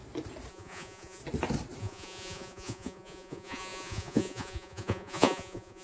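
Cardboard carton and the boxed goods inside it being handled: cardboard rustling with a few light knocks, the sharpest about four and five seconds in.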